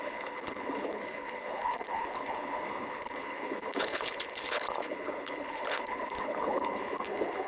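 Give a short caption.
A metal spoon clinking and scraping against a ceramic bowl while eating.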